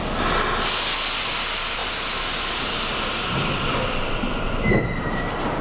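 Redbird subway garbage train starting to pull out. There is a loud, steady hiss of air, typical of the brakes releasing, and then thin whining tones from the traction motors come in about four and a half seconds in as the cars begin to roll.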